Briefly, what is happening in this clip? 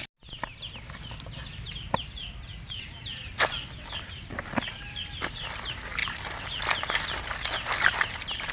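Rural outdoor ambience: birds chirping in quick repeated downward notes over a steady high insect drone.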